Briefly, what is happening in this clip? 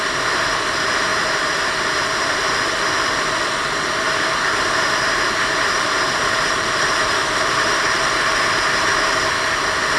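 Piaggio Beverly 500 maxi-scooter cruising at a steady road speed, heard from a helmet-mounted camera. A steady rush of wind and road noise, with the even drone of its single-cylinder engine underneath.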